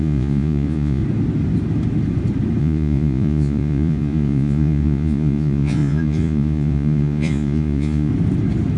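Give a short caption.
Steady low rumble inside the cabin of a Boeing 777-300ER standing still with its GE90 engines at idle, holding short of the runway.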